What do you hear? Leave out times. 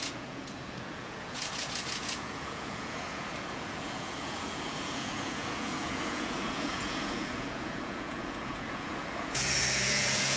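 Jet airliner noise as a Boeing 777 touches down and rolls out on the runway, with a few light clicks.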